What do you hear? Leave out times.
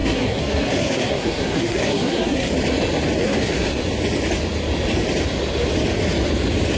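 BNSF mixed freight train passing at close range: tank cars, covered hoppers and autoracks rolling by, a steady rumble of steel wheels on rail with repeated clicks as the wheels pass.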